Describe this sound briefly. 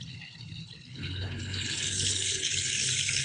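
A pot of chicken sinigang at a rolling boil, bubbling.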